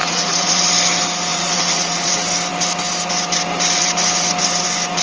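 An aerosol can of brake cleaner spraying in a steady hiss, with a few brief breaks near the middle, over a faint steady hum.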